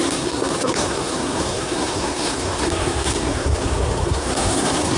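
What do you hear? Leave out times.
Gas stove burner hissing steadily under a wire grill stand, with a few faint ticks and crackles from paneer skewers grilling over the open flame.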